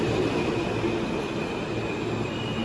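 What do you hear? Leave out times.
R160A subway train pulling into an underground station: the wheels rumble on the rails as the cars slow, with thin high wheel and brake squeals coming and going.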